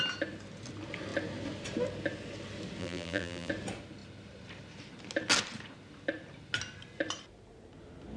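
Irregular metallic clinks and clicks of medical instruments and equipment being handled, with the loudest clatter a little past halfway; the clinking stops shortly before the end.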